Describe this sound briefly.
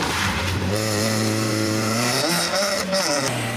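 Citroën C2 rally car's engine revving hard and dropping back again and again, rising in pitch through the gears and falling off for tight tarmac corners. The sound breaks off abruptly a few times where different passes are cut together.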